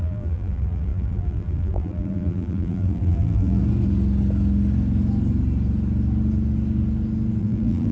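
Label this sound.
car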